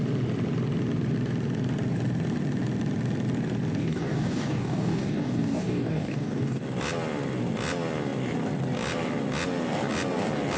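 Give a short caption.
Several tuned 125 cc four-stroke underbone race motorcycles running and revving, engine pitch rising and falling over and over.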